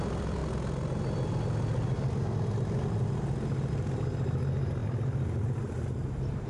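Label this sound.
diesel locomotive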